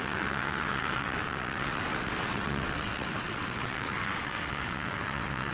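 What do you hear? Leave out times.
A DB Class 1440 (Alstom Coradia Continental) electric multiple unit passing at speed, mostly steady rolling noise.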